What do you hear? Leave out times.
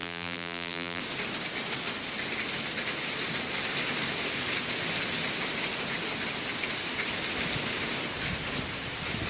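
Heavy thunderstorm downpour: a loud, steady rush of rain, with low rumbling swells now and then.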